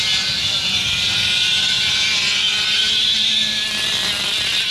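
Two-stroke racing kart engines at full throttle, a high whine as two karts pass close together. The sound is loudest a little past the middle, dips slightly in pitch and fades toward the end.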